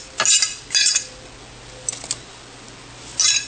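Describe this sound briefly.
A metal utensil scraping and clinking against a ceramic plate as chopped peppers and onions are pushed off it into a bowl. The clinks come in two spells.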